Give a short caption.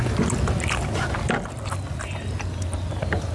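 Fingers working rice on a steel plate during a hand-eaten meal: scattered small clicks and scrapes.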